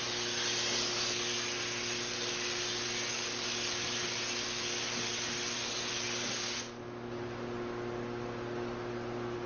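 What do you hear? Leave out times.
Compressed-air paint spray gun hissing steadily as paint is sprayed.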